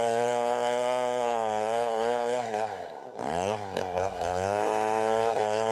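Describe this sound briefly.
STIHL 070 large two-stroke chainsaw ripping lengthwise through a merbau hardwood log.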